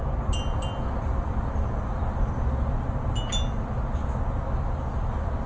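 Wind chimes tinkling: a handful of short, high ringing notes in scattered clusters, over a steady low background rumble.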